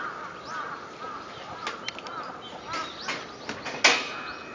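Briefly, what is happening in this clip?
Birds calling around a pond.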